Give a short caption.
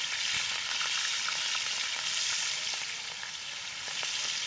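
Pangas fish pieces frying in hot oil in a large iron kadai.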